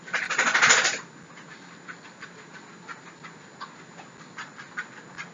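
A sudden rattling burst lasting about a second, then a run of light irregular clicks: a dog's claws ticking on the kitchen floor as it walks toward the table.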